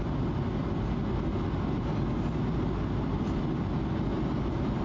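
Steady airliner cabin noise in flight, the even rush of engines and airflow, with a faint clink or two of a fork against a china bowl.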